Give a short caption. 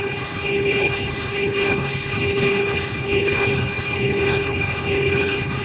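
Micro CNC mill milling an aluminium plate: the spindle runs with a steady whine of several high tones while the small end mill cuts, its chatter and hiss holding an even level.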